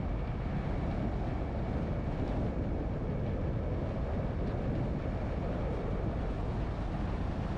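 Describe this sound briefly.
A vehicle driving steadily along an unsealed dirt road: continuous tyre, engine and wind noise, heavy in the low end, with no sudden changes.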